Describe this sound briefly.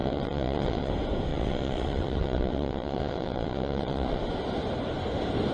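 Ocean surf breaking and washing over a rock ledge, with wind buffeting the microphone.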